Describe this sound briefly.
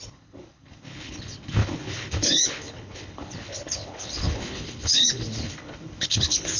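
Sogon, a small songbird, singing.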